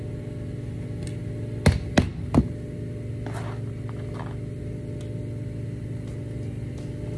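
Three quick hammer knocks on a nail through a metal J-bar carpet trim about one and a half seconds in, then a brief rustle of nails being picked out of a cardboard box, over a steady low hum.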